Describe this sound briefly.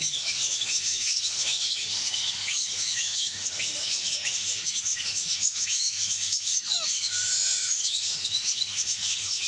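Dense, continuous chatter of many caged birds: high chirps and squeals overlapping without pause.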